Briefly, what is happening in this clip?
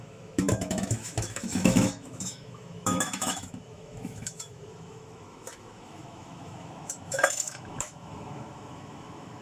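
Kitchen cooking sounds: water being handled in a pot.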